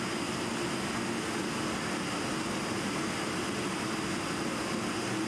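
Crankshaft, flywheel and clutch assembly spinning on a dynamic balancing machine: a steady whirring with a low hum, held at constant speed while the machine measures how far out of balance the rotating assembly is.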